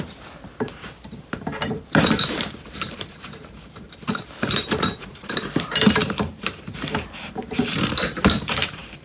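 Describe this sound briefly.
Irregular clicks, clinks and knocks of hand work with metal parts on a wooden workbench: quick-grip bar clamps being taken off, and a steel jig plate, screws and a jubilee clip being handled around an anti-roll bar.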